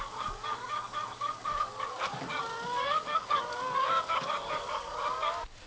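A flock of laying hens clucking and calling in a henhouse, many voices overlapping. The calls cut off abruptly near the end.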